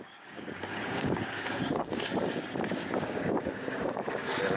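Wind noise on the microphone with irregular knocks and rattles.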